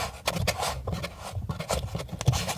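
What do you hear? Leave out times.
Fingers undoing a plastic retaining screw and handling the textured plastic footwell trim panel: a run of short, irregular scratchy rubs and small clicks of skin and plastic on plastic.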